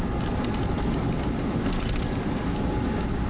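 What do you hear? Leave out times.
Suzuki Jimny Sierra on the move: steady engine and road noise, with the engine note drifting up and down a few times.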